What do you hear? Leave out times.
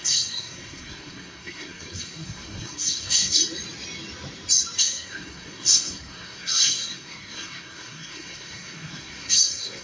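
Freight train tank cars rolling past: a steady rumble of steel wheels on rail, broken by about ten short, high squeals from the wheels at uneven intervals.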